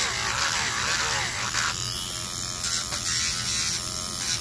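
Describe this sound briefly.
Electric nail drill running continuously, its small motor buzzing as the bit grinds the sharp corners off cured UV-resin earrings.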